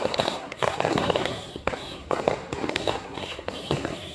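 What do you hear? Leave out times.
Firecrackers and fireworks going off close by in rapid, irregular bangs and crackles.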